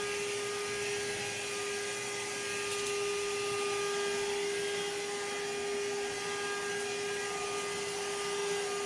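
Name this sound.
vacuum cleaner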